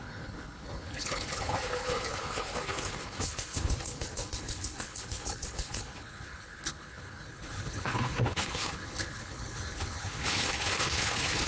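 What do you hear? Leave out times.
Cooking at a stainless steel stockpot on a gas hob.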